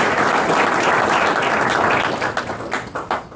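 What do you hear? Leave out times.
Audience applauding. The clapping is steady and loud.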